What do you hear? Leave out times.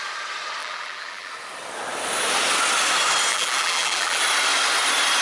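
Freight train of container wagons rolling past close by, a steady loud wheel-on-rail noise with faint wavering high squeal tones.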